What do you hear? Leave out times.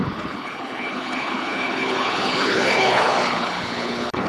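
A passing engine.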